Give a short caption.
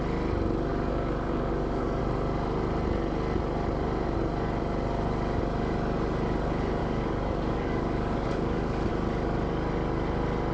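TroyBilt riding lawn mower engine running steadily as the mower is driven across the grass.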